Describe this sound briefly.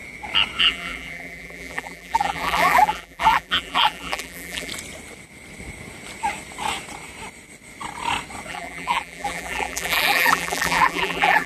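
Rice-field frogs calling in a chorus after heavy rain: short croaks come one after another over a steady, thin high-pitched tone.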